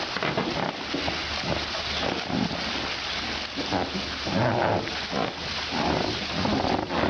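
Baby elephants splashing and sloshing in a water-filled inflatable paddling pool against a steady hiss of spraying water, with several short calls about four and a half to seven seconds in.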